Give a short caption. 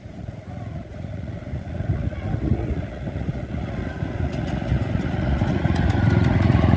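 A 7¼-inch gauge miniature railway train with passengers approaching, passing close by and running away round a curve.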